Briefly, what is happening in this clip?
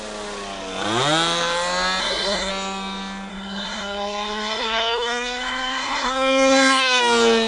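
Small propeller aircraft's engine flying overhead.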